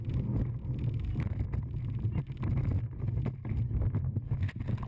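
Wind buffeting the action camera's microphone aboard a Fountain powerboat running fast, over the low steady drone of its engines. Repeated sudden knocks come through as the hull slams across a large wake.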